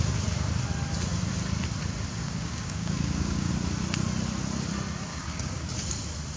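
Outdoor ambience: a steady low rumble like distant engine noise, with a few faint crackles of dry leaves.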